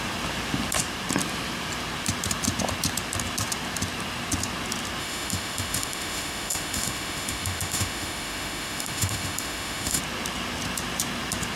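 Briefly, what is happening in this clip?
Typing on a computer keyboard: irregular key clicks.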